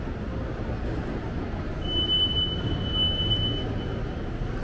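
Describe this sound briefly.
Steady low rumble of an empty shopping mall's interior ambience.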